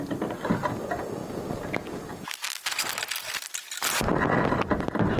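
Wire strippers biting into and twisting the insulation off electrical wires, with a crackling rustle and scattered sharp clicks as the wires are handled.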